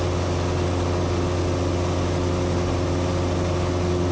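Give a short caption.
Carbon Cub FX-3's four-cylinder piston engine and propeller running at steady power, a loud even drone that holds one pitch.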